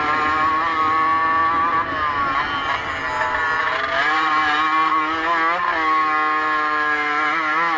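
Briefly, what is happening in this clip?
Motocross motorcycle engine revving hard while being raced round a dirt track, its pitch climbing and falling again and again through gear changes and corners.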